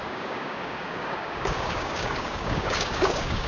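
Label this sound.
waves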